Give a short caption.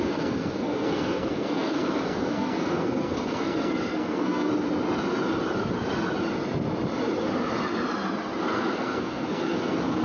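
Freight train passing at speed.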